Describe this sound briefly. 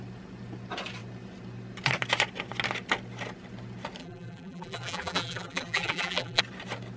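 Hands handling a receiver's dial vellum sheet and fitting it into the metal dial frame.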